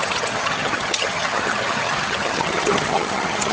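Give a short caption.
Steady rush of a shallow rocky stream, with scattered sharp snaps and crackles throughout from dry twigs being broken and a small wood fire burning.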